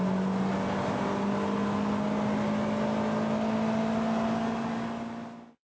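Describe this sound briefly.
Mercedes 190E Cosworth 16-valve four-cylinder, converted to individual throttle bodies with open cone air filters, heard from inside the car as it accelerates.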